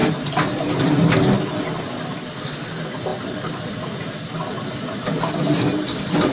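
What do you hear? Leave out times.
Kitchen faucet running a thin stream into a stainless-steel sink, with irregular splashes and patters as a cat paws at and drinks from the water.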